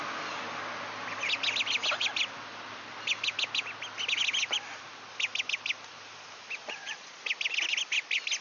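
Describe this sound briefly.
Half-grown mallard ducklings calling in short bursts of rapid peeping, one burst after another throughout.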